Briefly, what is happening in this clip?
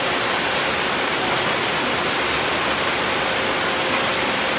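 A steady, even hiss that does not change, with a faint steady hum underneath.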